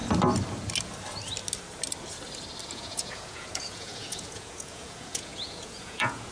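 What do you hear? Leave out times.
Small clicks and knocks of fishing tackle being handled.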